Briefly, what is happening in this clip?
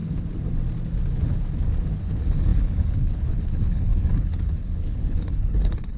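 Range Rover Sport driving slowly over a rough, wet gravel track, heard inside the cabin: a steady low rumble of tyres, suspension and engine.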